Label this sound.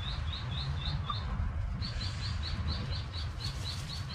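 bird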